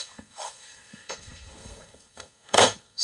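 A few faint knocks and rustles, then one short, sharp, loud click about two seconds in from the latch on a fold-down RV bunk's overhead cabinet face.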